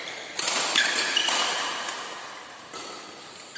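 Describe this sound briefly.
A badminton rally: sharp racket strikes on the shuttlecock in quick succession, each ringing off the walls of a large hall, with short high squeaks of shoes on the court floor between them.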